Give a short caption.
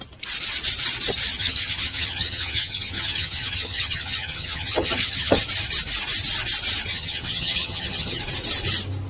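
Steel cleaver blade being hand-sharpened: rapid rasping strokes of a hand tool on the steel.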